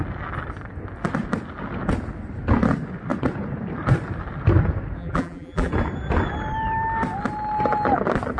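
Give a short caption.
Fireworks display: a rapid series of aerial shell bursts and bangs over continuous crackling.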